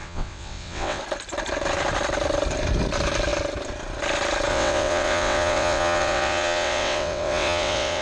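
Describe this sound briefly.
Small two-stroke case-reed bicycle engine with a 47 mm piston, running while the bike is ridden. Its sound starts as uneven knocks.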